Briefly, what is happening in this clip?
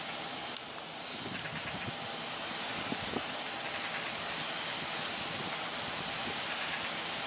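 Steady outdoor hiss and rumble, like distant traffic or wind.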